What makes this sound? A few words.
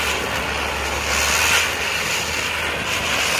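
firework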